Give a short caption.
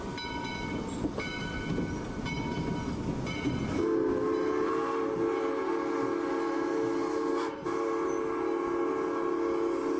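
Narrow-gauge log train rolling on the rails with wheel clatter, its wheel flanges squealing on and off on a curve.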